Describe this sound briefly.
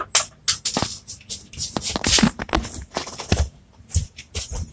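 Small plastic Lego pieces being handled, giving scattered short rustles and clicks.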